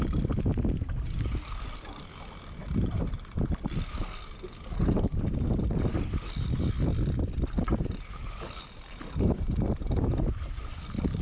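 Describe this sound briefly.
Wind buffeting the camera microphone on a small fishing boat in stormy weather.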